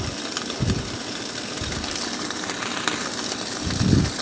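Steady hiss of an egg cooking in hot orange juice inside a foil-wrapped orange peel on a gas burner flame, with a few soft low thumps, the loudest about four seconds in.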